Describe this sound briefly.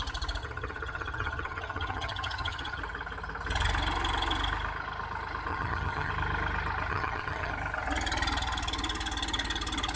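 New Holland 3630 tractor's three-cylinder diesel engine running steadily under load as the tractor climbs and crawls through loose sand.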